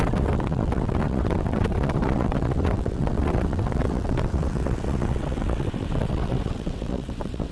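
Strong wind buffeting the microphone in loud, gusty rumbles, over ocean surf breaking and washing up the beach. The wind eases a little near the end.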